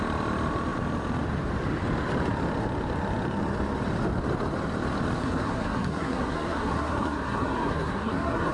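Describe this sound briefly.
Racing kart engine heard from on board, running hard around the track: its pitch climbs gradually along each straight and drops as it slows for a corner, over and over.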